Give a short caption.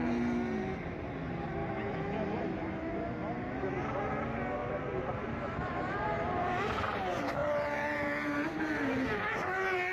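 Several motorcycle-engined kart cross buggies racing on a dirt track, their engines revving high. Overlapping engine notes climb and drop as the karts accelerate, shift and lift off through the corners.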